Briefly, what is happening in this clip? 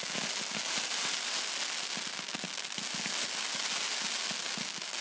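A ground firework throwing up streams of sparks: a steady, dense hiss packed with fast crackles and small pops, with no big single bang.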